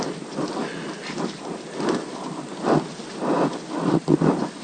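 Footsteps squelching and scuffing on a muddy, leaf-covered hiking trail, with clothing and foliage rustling. The steps come at an uneven pace over a constant faint hiss.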